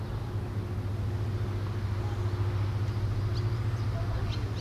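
A steady low engine hum that swells slightly through the middle, with a few faint high chirps in the second half.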